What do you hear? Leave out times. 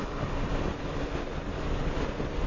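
Motorcycle engine under way, its pitch rising through the gears in several separate pulls, over a steady rush of wind and road noise on the rider's microphone.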